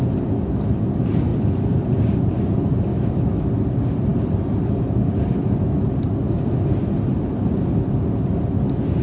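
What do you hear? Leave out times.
Scania Interlink bus on the move, heard from the driver's seat: a steady low rumble of engine and road noise, with a few faint clicks and rattles.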